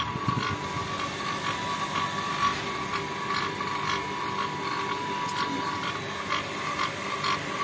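Pump machinery running steadily with a constant high whine and a lower hum, with many small irregular clicks, as descaling solution circulates through a heat pump's water circuit and pours out of a pipe into a plastic bucket.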